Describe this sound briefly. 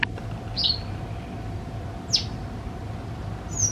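White wagtail calling.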